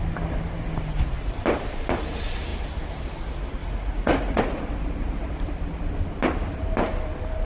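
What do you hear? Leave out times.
Distant aerial firework shells bursting: sharp bangs, often in pairs, some trailing off in an echoing rumble.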